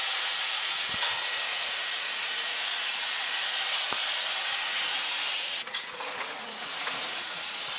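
A steady, even hiss with no clear rhythm, dropping in level about five and a half seconds in.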